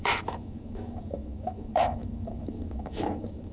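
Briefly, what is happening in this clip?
Dry edible clay being crunched and chewed in the mouth: irregular sharp crunches, a few of them louder than the rest.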